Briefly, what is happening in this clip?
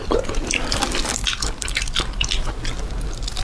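Close-miked chewing and biting of spicy crayfish tails, a dense run of wet mouth clicks and smacks.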